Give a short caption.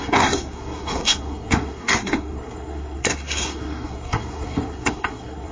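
Irregular plastic clicks and knocks from hands working a Philips AZ 2100 CD radio-cassette boombox's buttons and casing and handling a cassette tape. About a dozen sharp clicks come at uneven intervals, some in quick pairs.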